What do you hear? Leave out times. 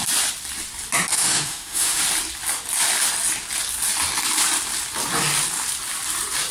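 Plastic mailer packets crinkling and rustling as they are handled and torn open.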